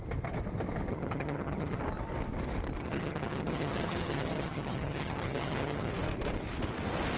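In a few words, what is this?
roller coaster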